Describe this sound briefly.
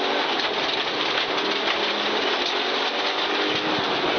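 Audi Quattro Group B rally car's turbocharged five-cylinder engine running hard, revs rising and falling as it drives a gravel stage, over a constant hiss and patter of gravel thrown against the car's underside.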